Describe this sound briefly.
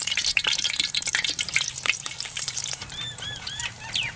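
Pakora batter of rice and gram flour sizzling and crackling in hot oil in a large aluminium pot as balls of it are dropped in by hand.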